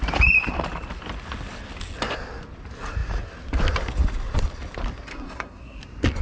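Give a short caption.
Downhill mountain bike rolling over a rocky dirt track.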